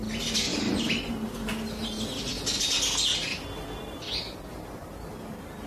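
House sparrows chirping in two bursts of rapid high chirps, with one short call about four seconds in.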